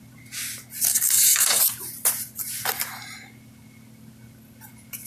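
A page of a small paper booklet being turned and pressed flat: a rustle of about three seconds with a sharp crackle of paper in the middle, then a faint brief brush of paper near the end.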